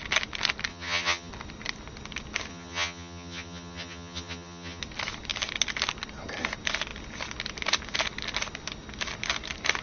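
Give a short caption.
Rubik's Cube layers turned rapidly by hand during a speed solve: a fast, irregular run of plastic clicks and clacks.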